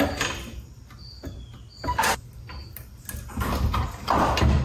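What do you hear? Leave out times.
Socket ratchet being worked in a series of short, irregular strokes, loosening a transmission mount bolt.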